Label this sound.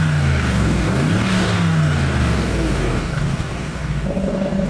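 car exhaust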